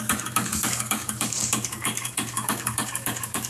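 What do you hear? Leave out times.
Wilesco D11 toy live steam engine running, giving a faint, fast, even ticking as it drives a model oil pump jack through its reduction gearing.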